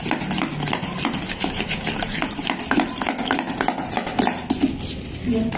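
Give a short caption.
Metal spoon beating ghee, milk and sugar in a stainless steel bowl, clinking rapidly and steadily against the bowl as the mix is whipped into a cream.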